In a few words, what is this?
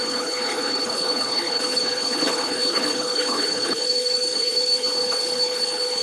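drill press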